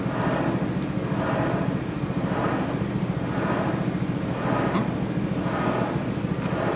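A loud, steady mechanical drone, like a motor running, with a swell about once a second.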